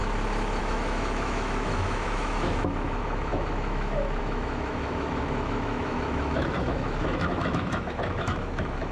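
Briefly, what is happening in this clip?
Mack front-load garbage truck running, its hydraulic forks working a steel dumpster.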